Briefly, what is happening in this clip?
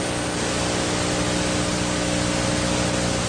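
Steady hiss with a low electrical hum and no other sound: the noise floor of a soundless old video transfer.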